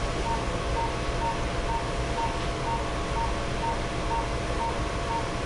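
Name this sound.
patient monitor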